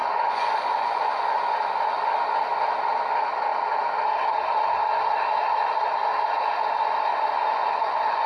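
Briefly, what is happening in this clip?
Legomanbiffo DCC sound on a Hornby Class 60 model locomotive, playing a Class 60 diesel engine idling through a small 25x25x7 mm megabass speaker: a steady, even drone.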